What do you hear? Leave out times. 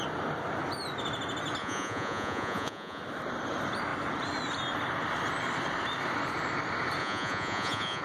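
A flock of birds chirping, many short high calls over one another, over the steady rumble of idling semi trucks.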